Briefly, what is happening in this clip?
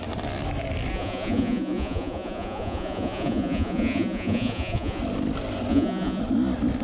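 Off-road dirt bike engine revving up and down over and over as it is ridden on a trail.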